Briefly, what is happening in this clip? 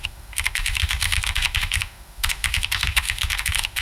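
Fast, continuous typing on an HMC C386SX mechanical keyboard with vintage Cherry MX Blue switches, each keystroke a sharp click, under original Cherry doubleshot keycaps. The rapid clatter breaks off for a moment a few times.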